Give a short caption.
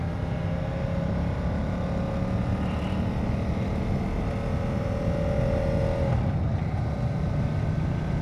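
Ducati Diavel's V-twin engine running under way, heard through a helmet-mounted camera with wind noise.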